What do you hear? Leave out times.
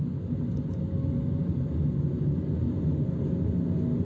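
Steady in-cabin rumble of a car being driven: engine and tyres on the road, heard from inside.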